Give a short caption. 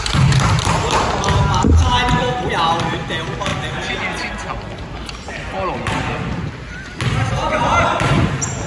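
Basketball game in a large indoor hall: a basketball bouncing on the wooden court, with players' shouts and chatter and several sharp knocks, the loudest a little past the three-quarter mark.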